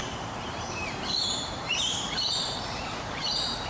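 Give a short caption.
Small birds chirping: a continuous run of short, high notes in quick clusters.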